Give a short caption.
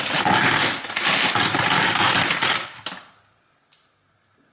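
A plastic pouch of dog-food nuggets crinkling and rustling as the nuggets are tipped into a plastic tub.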